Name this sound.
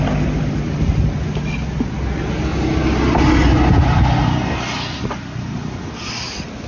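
vehicle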